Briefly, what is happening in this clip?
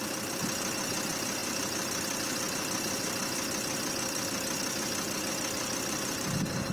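A steady mechanical hum with a high, even whine over it, unchanging throughout.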